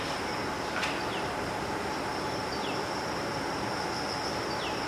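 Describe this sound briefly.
Outdoor ambience of a steady, high-pitched insect drone.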